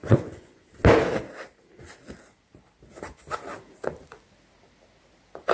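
Embroidery needle and thread being pushed and pulled through fabric stretched taut in a wooden hoop: a few separate soft taps and scratches, the loudest about a second in.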